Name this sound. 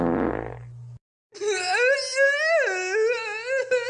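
human voice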